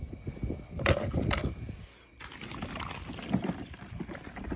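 Water sloshing and splashing, with a couple of brief knocks a second or so in.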